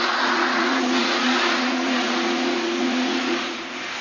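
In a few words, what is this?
steam whistle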